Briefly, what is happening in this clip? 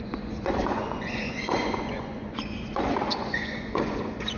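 Baseline groundstroke rally on a hard tennis court.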